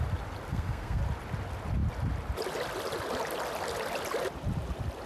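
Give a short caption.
Shallow river water running over rocks, with wind buffeting the microphone in low gusts.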